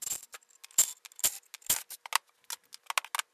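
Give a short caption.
Metal tool clinks and clicks of a wrench working the bolts on an old cast-iron two-stage air compressor pump during teardown.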